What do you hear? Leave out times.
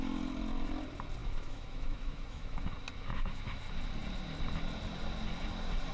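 City street traffic.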